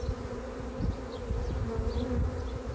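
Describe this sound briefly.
A honeybee swarm buzzing, a steady hum as the bees crowd into a swarm box, with an irregular low rumble underneath.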